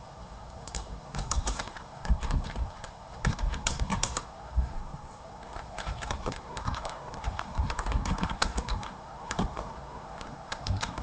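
Typing on a computer keyboard: key clicks in quick, irregular runs with short pauses between them.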